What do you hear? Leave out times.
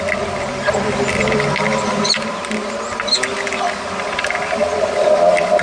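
Hand screwdriver turning screws into a plastic appliance housing: scattered light clicks and ticks of the tool and screws against the plastic, over a faint steady background sound.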